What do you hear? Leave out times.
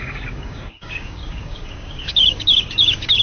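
High bird-like chirps.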